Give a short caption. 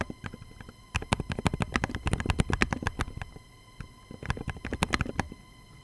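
Typing on a Trident40 40% keyboard with Durock JWK Semi Silent 62 g linear switches and Drop MT3 keycaps.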